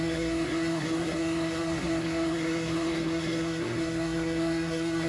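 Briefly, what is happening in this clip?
Honda fuel-injected motorcycle engine held at steady high revs for a timed oil heat test.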